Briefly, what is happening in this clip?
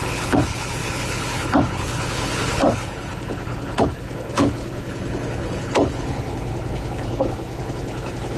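Wooden mallet striking a chisel into a boat timber.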